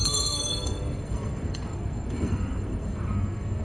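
Small Tibetan ritual hand bell ringing with high, steady tones that die away about a second in, leaving the low murmur of a hall.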